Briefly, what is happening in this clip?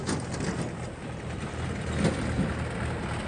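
Diesel farm tractors driving past one after another on a gravel track: engines running, tyres crunching on the gravel, with knocks and rattles.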